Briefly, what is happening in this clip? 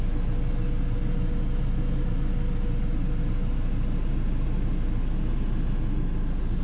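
Kubota L6060 tractor's four-cylinder diesel engine running steadily, heard from inside the closed cab, with a low drone.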